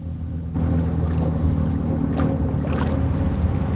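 Water splashing and sloshing as nets of young trout are dipped and emptied into shallow water, starting about a second in, over a steady low hum from the old film's soundtrack.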